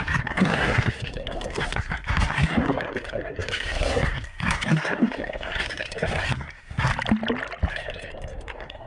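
Sea water splashing and bubbling around a GoPro as it dips under the surface: irregular rushing and gurgling, muffled by the water, easing off near the end.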